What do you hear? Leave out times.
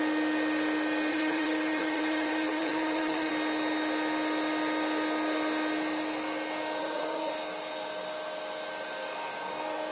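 Red Elite electric hot-air popcorn maker running while it roasts chickpeas: a steady motor hum and rush of blowing air.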